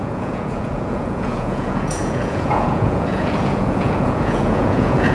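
Steady rumbling background noise that slowly grows louder, with a few faint clicks.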